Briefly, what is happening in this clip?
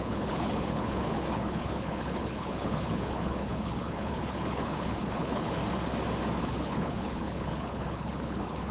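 Rain falling on the roof and windscreen of a 2010 Kia Cerato, heard from inside the cabin.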